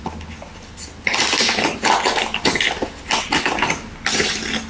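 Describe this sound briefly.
Paper bag and paper cut-outs rustling and crinkling in the hands as glued paper pieces are pressed onto the bag.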